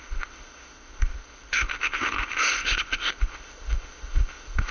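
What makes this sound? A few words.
footsteps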